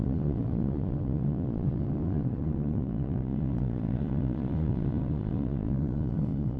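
Steady low rumble of a vehicle running, with a faint even engine hum and no change in pitch.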